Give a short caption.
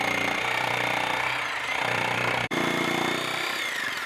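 Corded DeWalt jigsaw ripping lengthwise along a chalk line through a wooden board, running with a high motor whine that shifts a little in pitch. The saw cuts out briefly a few times and starts up again.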